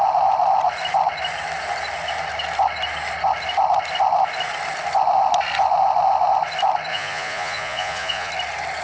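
Huina radio-controlled toy excavator's electric track motors and gearboxes whining in short on-off spurts as it is driven.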